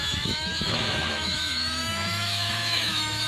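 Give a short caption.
TSA Infusion 600N Pro nitro model helicopter's engine and rotors running hard in flight, the pitch rising and falling over and over as it manoeuvres.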